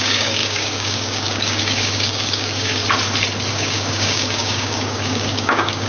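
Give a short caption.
Batter-coated chicken pieces deep-frying in hot oil in a wok, a steady sizzle over a low hum, with a few sharp clicks of metal tongs lifting pieces out.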